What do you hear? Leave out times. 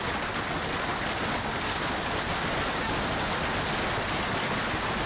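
Heavy hail pelting down.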